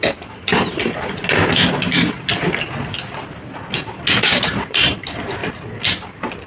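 Eating by hand at close range: irregular chewing and lip-smacking sounds, with soft scrapes and clicks of fingers mixing rice on metal plates. The louder smacks come about half a second in, around one and a half seconds in, and near four and a half seconds in.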